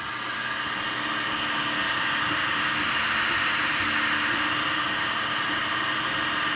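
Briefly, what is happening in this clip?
Anycubic i3 Mega 3D printer running a print: its stepper motors whine in several steady tones over the hiss of its cooling fans.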